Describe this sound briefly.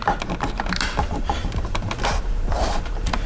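Thumb pressing and rubbing adhesive vinyl tint film down onto a plastic fog light lens: an irregular run of many small clicks and rubbing noises.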